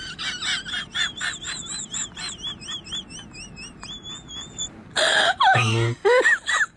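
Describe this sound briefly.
Golden retriever whining in a high, wavering pitch over rapid short breaths.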